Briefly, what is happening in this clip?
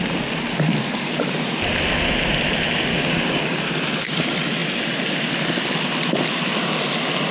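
Steady hiss of a pond's spray fountain, with a few light clicks from a spinning reel being handled.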